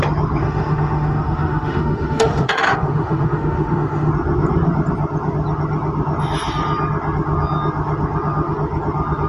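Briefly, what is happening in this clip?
Metal tool clicks and knocks during removal of a crane's boom base pin lock cylinder.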